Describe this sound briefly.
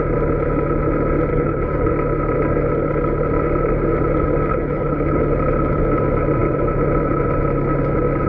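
Polaris Sportsman 570 ATV engine running at a steady pace as the quad rolls along a gravel road, with a constant drivetrain whine and no change in speed.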